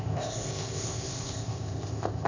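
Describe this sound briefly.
Scattered metal clinks and knocks of tongs and a stainless-steel commercial panini press being handled while making a grilled cheese sandwich, over a steady low hum.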